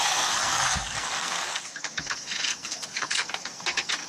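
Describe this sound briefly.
Metal-shop handling noises: scattered clicks and knocks as brass bushings are handled and pressed into a spring eye with a C-clamp.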